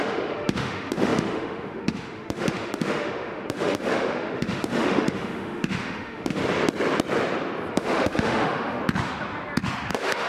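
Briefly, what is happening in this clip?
Consumer Class C aerial fireworks going off in quick succession.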